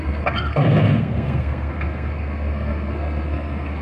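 Tata Hitachi tracked excavator's diesel engine running steadily as the machine works its way down off a trailer. About half a second in there is one short, loud, heavy thud.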